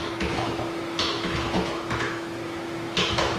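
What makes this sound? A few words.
computer keyboard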